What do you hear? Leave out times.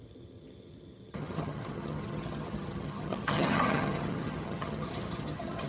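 A cluster of loud knocks and rustling from a man climbing out of a car through its open door. Behind it is night ambience.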